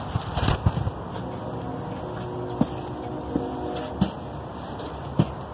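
Low background noise with a few scattered faint clicks and knocks, the sharpest one under half a second in.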